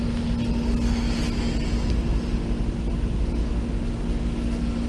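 Steady buzzing hum of a neighbour's air-conditioning unit, one strong pitch over a low rumble, with the Pioneer 12,000 BTU mini-split condenser running too quietly to stand out.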